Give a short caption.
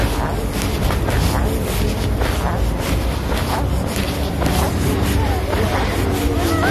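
Footsteps of a person walking at an easy pace in sneakers on an asphalt path, a steady run of soft steps over a low background rumble.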